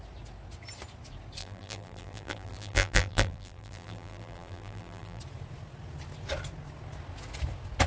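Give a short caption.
Scattered metal knocks and clatter from a stripped car body shell being worked on by hand.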